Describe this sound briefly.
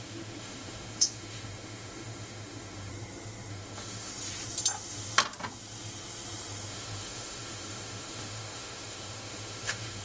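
Tempura frying in a pot of hot oil.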